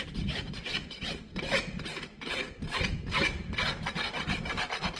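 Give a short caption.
Farrier's rasp worked in quick repeated scraping strokes.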